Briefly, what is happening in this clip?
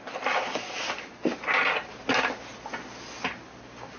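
Alcohol-dampened lint-free cloth rubbing back and forth over the gold edge-connector contacts of a vintage IMSAI 8080 front-panel circuit board, in irregular strokes with scattered light clicks: the contacts are being wiped clean of eraser residue.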